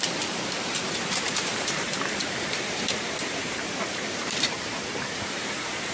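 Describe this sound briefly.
Small dogs moving about close by: faint, irregular light clicks and ticks over a steady hiss.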